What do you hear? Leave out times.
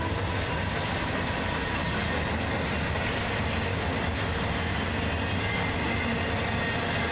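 Norfolk Southern double-stack intermodal freight train passing close by, at a steady loud level.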